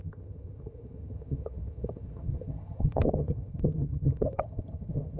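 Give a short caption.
Muffled underwater rumbling and sloshing heard through a camera microphone submerged in river water, the highs cut away, with scattered knocks and several louder thumps.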